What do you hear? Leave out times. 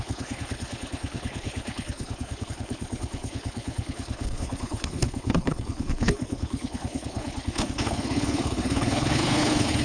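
Kawasaki KLR650's single-cylinder engine idling with an even pulse.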